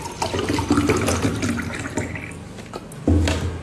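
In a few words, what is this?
pouring water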